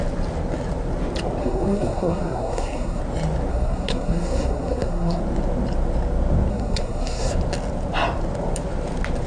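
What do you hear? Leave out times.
Close-miked chewing of crunchy fried grasshoppers: scattered crisp crunches and mouth clicks over a low steady hum.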